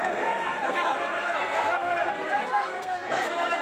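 A crowd of men talking and calling out over one another, many voices at once and loud throughout.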